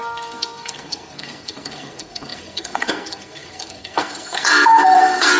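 Mechanical Black Forest cuckoo clocks ticking, then near the end a cuckoo call sounds twice: each a two-note falling 'cu-ckoo' from the bellows pipes, opened by a ringing strike of the clock's gong.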